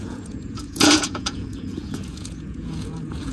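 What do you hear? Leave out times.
Stones thrown into a galvanized metal bucket.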